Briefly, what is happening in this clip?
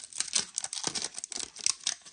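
Foil wrapper of a Pokémon TCG Lost Origin booster pack crinkling and tearing in the hands as it is opened, a dense, irregular crackle.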